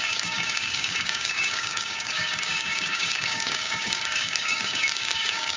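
Steady fine crackling and sizzling of oil heating in an iron kadai over a wood fire.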